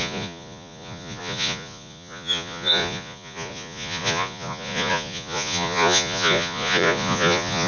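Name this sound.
dog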